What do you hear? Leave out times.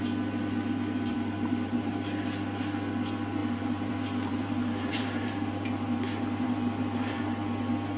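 Steady mains transformer hum from a ferroresonant (constant-voltage) transformer fed by a Variac, a low hum with a row of higher overtones, as the input voltage is wound up and the core is pushed toward saturation. Faint light ticks are scattered through it.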